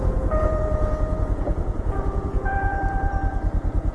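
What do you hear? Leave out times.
A Bajaj Pulsar 220F's single-cylinder engine running steadily as the motorcycle rides at low speed. It gets louder.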